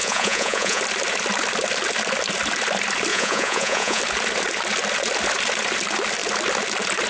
Water Stream - Small Fountain - Close Recording (loop)
Gear : Zoom H5